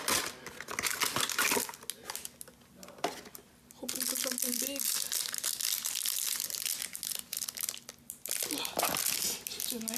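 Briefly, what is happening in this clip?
Clear plastic wrap on a trading-card pack crinkling and tearing in repeated bursts as it is slit with a pocketknife and pulled off.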